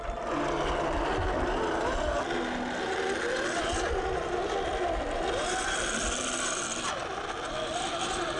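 Scale RC crawler truck's electric motor and geared drivetrain whining, the pitch rising and falling again and again as the throttle is worked while it crawls over rock ledges, with a few low thumps from the tyres and chassis on the rock.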